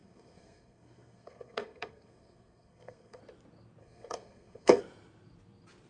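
A few light clicks and knocks of the chute rod and pin being fitted into a snowblower's discharge chute, the loudest a sharp knock about four and a half seconds in.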